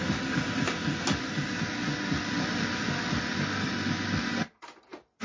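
Cassette being loaded into a Panasonic RX-ED50 boombox's tape deck, with two sharp clicks about half a second in, over a steady hum from the boombox. The sound cuts out almost completely about four and a half seconds in.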